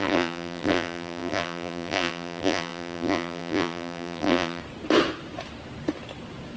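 Close-miked chewing of chewy bakso aci (tapioca-starch balls) in soup: about a dozen short wet mouth clicks and smacks at a little under two a second. They stop about six seconds in.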